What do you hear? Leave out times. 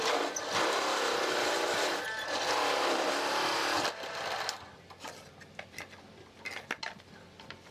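Drill press spinning an adjustable circle cutter through a wooden board, a loud rough steady cutting noise as it cuts a round hole.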